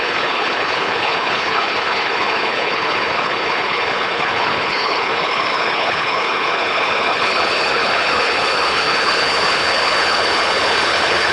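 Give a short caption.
Toyota Auris Hybrid drivetrain heard from inside the engine bay: the high-pitched electric whine of its 60 kW motor, several tones gliding slowly up and down over a loud rush of noise.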